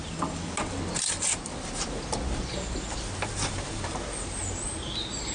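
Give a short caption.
Metal tooling being handled and fitted at a mini lathe's toolpost: scattered metallic clicks, clinks and knocks, a few of them sharp and loud, while the lathe is not running.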